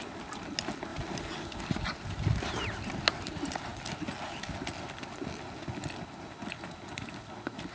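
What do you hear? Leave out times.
Hoofbeats of a young gelding loping a barrel pattern on soft arena dirt.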